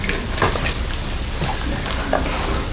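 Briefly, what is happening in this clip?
A few faint, short clicks and rustles of handling over a quiet room hum.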